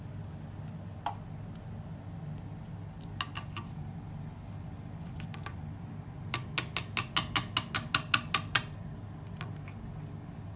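Clicking of the vacuum's plastic filter and dust-cup parts being handled and twisted in the hands: a few single clicks, then a quick run of about a dozen clicks over two seconds about six and a half seconds in, over a steady low hum.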